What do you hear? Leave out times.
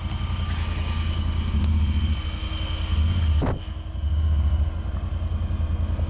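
Side-by-side UTV engine running at low revs, swelling and easing as the machine crawls down a steep rocky drop.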